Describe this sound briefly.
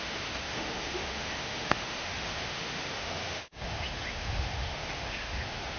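Steady rain falling, an even hiss.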